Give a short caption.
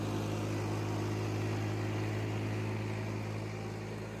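Massey Ferguson 7250 50 hp diesel tractor engine running steadily under load while pulling a 14-disc harrow through dry soil.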